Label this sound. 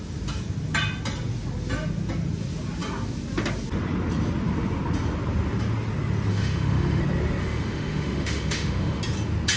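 street traffic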